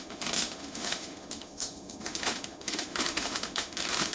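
A small bow hair clip being handled and worked open in the fingers: irregular light rustling and clicking, with one sharp click about one and a half seconds in.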